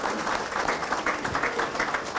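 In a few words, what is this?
applause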